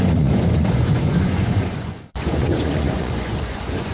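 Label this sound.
rumble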